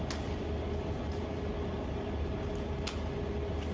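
Face-mask manufacturing machine with an ultrasonic sealing unit running: a steady mechanical hum over a low rumble, with two sharp clicks, one just after the start and one near the end.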